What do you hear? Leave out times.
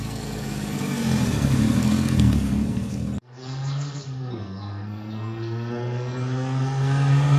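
Maruti 800 car's 800cc engine with a fitted sports silencer, accelerating toward the listener with its note rising and growing louder.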